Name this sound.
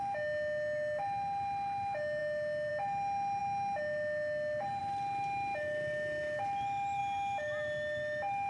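level crossing alarm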